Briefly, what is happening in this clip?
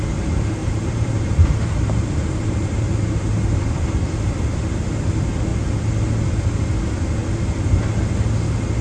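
Cabin noise inside a Boeing 777-200ER taxiing after landing: the steady hum and rumble of its GE90 engines running at idle.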